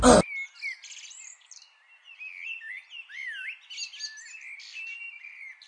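Birds chirping: a busy run of short chirps and trills sliding up and down in pitch. A brief loud noise at the very start cuts off abruptly before the chirping begins.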